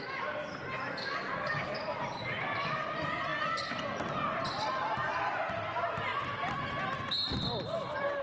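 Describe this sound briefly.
Basketball game sounds in a gym: a basketball bouncing on the hardwood floor amid steady, indistinct overlapping voices of players and spectators calling out, echoing in the large hall.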